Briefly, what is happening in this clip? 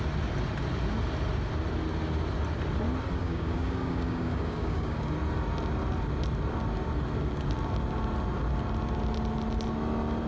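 Alfa Romeo GTV6's Busso V6 engine pulling hard on track, heard from inside the cabin. The engine note climbs steadily and drops back sharply at each upshift, several times through the lap.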